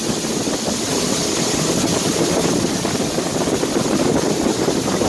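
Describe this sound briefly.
A small boat's motor running steadily under way, with wind buffeting the microphone.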